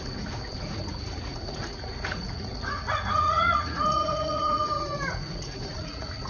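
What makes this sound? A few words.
rooster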